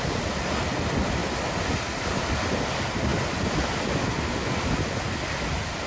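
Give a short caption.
Water rushing steadily through a hydroelectric dam, an even roar with no breaks.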